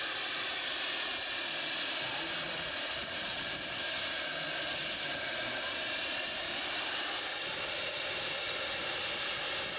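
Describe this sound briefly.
Jakadofsky model turbine of a large-scale radio-controlled Lama SA 315B helicopter running at flight power: a loud, steady turbine whine.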